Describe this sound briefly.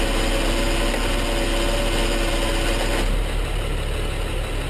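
Tow truck's engine idling steadily.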